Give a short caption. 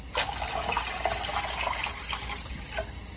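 Water in a pan on a gas stove.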